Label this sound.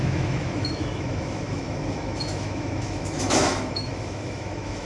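machine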